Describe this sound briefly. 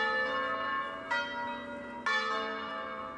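Three church bells in A, cast by Carlo and Giuseppe Bonavilla in 1798, swinging in a full peal (distesa) that calls to mass.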